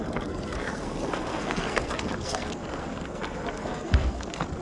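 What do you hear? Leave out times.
Steady wash of river water moving along a kayak's hull, with a few brief sharp sounds from the boat now and then.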